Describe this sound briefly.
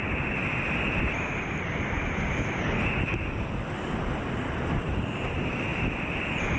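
Whitewater rapids on a mountain river, a steady loud rush of water heard close up from a kayak.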